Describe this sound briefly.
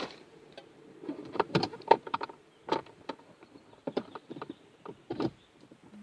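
Things being handled inside a car.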